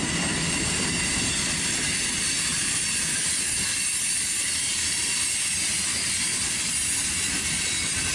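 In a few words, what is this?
freight train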